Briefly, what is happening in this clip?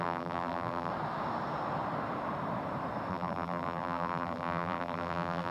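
Boeing E-3B Sentry's four Pratt & Whitney TF33-PW-100A turbofans running at climb power, a steady jet engine noise with a low rumble under it as the heavy, smoky aircraft climbs away.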